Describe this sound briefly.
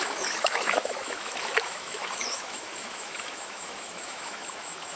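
Shallow, rocky river running steadily over stones.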